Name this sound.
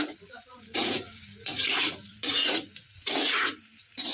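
spatula stirring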